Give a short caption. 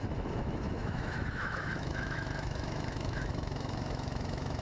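Go-kart engine running at racing speed, heard on board. Its note rises and falls slowly as the kart slows for corners and speeds up again.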